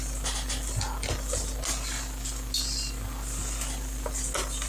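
Scattered small clicks and taps of a screwdriver on the screws and metal heatsink inside an opened laptop, the sharpest about two seconds in and again near the end, over a steady low hum.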